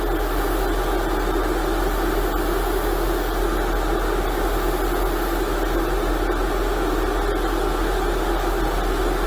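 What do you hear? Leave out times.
Airbrush spraying paint in a steady, continuous hiss, with a low hum underneath.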